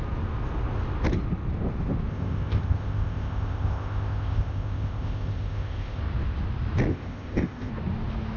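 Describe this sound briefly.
Wind and road noise on the GoPro's microphone while cycling in city traffic, with motor vehicles running close by.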